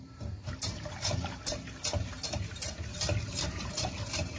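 Wire whisk stirring a thickening white sauce in a metal saucepan: liquid sloshing, with the whisk's wires knocking and scraping against the pan in a steady rhythm of about two to three strokes a second.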